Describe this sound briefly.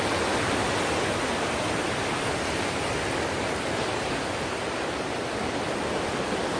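Ocean surf.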